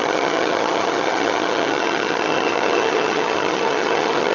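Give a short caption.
Steady running drone of a Bobcat skid-steer loader, heard from inside its cab.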